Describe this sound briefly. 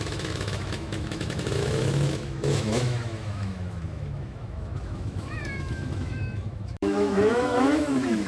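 Stunt bike engines revving hard.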